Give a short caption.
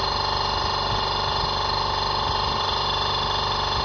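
Electric motor of a benchtop leatherworking machine running with a steady hum.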